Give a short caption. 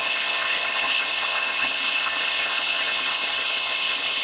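1999 Star SV-20 CNC Swiss lathe running under power, its spindles giving a steady high-pitched whine made of several tones held level.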